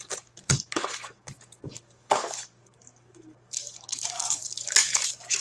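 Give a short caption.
A box of Upper Deck Ice hockey cards being opened by hand: a box cutter slicing the packaging with sharp taps and clicks.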